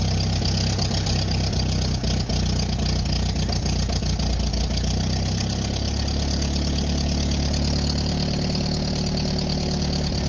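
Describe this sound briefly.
Ferguson TEA20 tractor's four-cylinder petrol engine running steadily at idle.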